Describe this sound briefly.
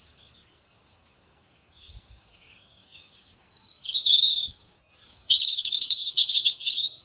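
European robin singing.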